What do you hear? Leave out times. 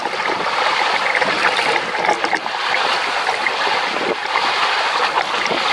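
Water rushing and splashing along the hull of a JY15 sailing dinghy moving under sail, a steady hiss that dips briefly a few times.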